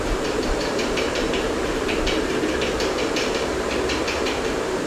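Flat metal spatula scraping and clicking against a pan as it stirs thick chicken masala gravy, several irregular scrapes a second, over a steady rushing background noise.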